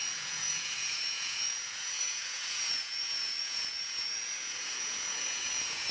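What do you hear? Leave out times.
Electric orbital sander running with a steady high whine while sanding a wooden knife-handle scale.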